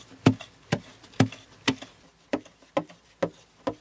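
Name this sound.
mattock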